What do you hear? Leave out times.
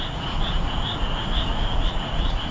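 Night chorus of calling animals: rapid, evenly pulsed high-pitched calls repeating without a break, over a steady high-pitched hiss.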